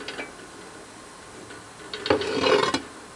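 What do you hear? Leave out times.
Glass panes rattling and scraping in the metal frame of a glass terrarium as it is handled and worked apart, with irregular scrapes and a few sharp clinks.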